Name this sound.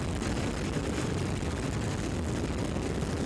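aircraft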